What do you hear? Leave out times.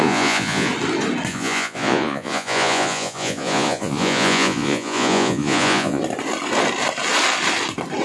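A dense barrage of fireworks going off: many overlapping bangs and crackles with no real pause, merging into a continuous roar.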